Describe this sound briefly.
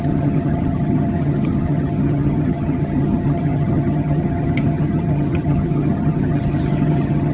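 Steady low room hum with a faint steady high tone running through it. A few faint soft ticks and rustles come from gloved hands handling a silicone gel implant and scalpel.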